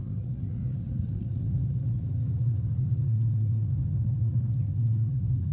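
Bitumen joint-sealing machine running with a steady low mechanical hum, growing a little louder about one and a half seconds in.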